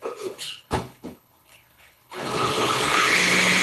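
Electric blender switched on about two seconds in and running steadily, blending a thin tomato, onion and chile salsa. A sharp knock comes just before, about a second in.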